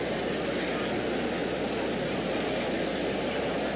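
Steady crowd noise filling an ice arena.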